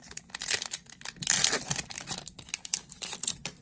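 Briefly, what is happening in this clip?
A foil Yu-Gi-Oh Magnificent Mavens booster pack being torn open, the wrapper crinkling as it comes apart.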